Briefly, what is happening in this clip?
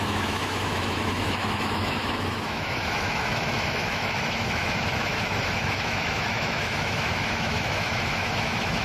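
New Holland CX8080 combine harvester running steadily while harvesting corn, a loud machine drone with a low hum.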